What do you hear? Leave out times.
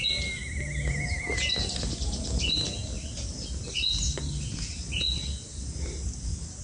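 Birds chirping outdoors.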